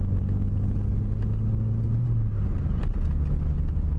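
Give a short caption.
1984 Mazda 626's engine heard from inside the cabin while driving, with road rumble. Its low note climbs slightly.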